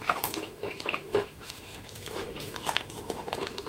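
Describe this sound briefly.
Close-miked biting and chewing of fried chicken covered in cheese sauce, with the crisp breading crunching between the teeth.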